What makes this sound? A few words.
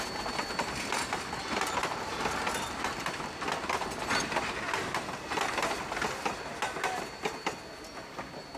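train wheels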